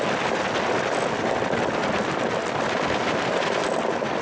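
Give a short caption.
Iceboat's steel runner blade skating fast over clear ice: a loud, steady, dense crackling hiss.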